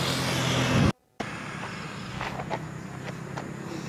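Background noise of distant traffic picked up by a wireless lapel microphone, with a steady low hum. The sound cuts out completely for a moment about a second in, then returns quieter with a few faint ticks like footsteps on gravel.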